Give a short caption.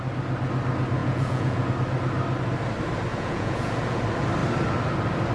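Diesel engines of a passenger train standing at the platform, idling.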